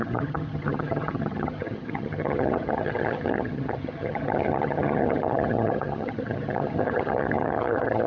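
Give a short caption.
Steady rumbling ride noise with frequent small rattles and knocks, as from riding over uneven ground, plus wind on the microphone.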